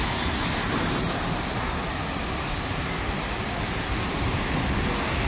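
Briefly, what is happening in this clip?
Street traffic noise: a steady rumble and hiss of passing vehicles.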